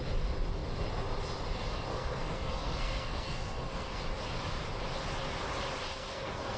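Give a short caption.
Airbus A320's IAE V2500 turbofans running at taxi power as the airliner taxis and turns close by: a steady jet rush and whine.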